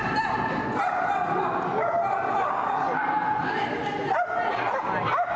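A small dog barking and yipping over and over as it runs the agility course, the calls coming about twice a second, with a person's voice mixed in.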